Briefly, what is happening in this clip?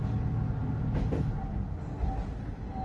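Isumi Railway KiHa 350 diesel railcar running along the line, heard from inside the car: wheels click over rail joints.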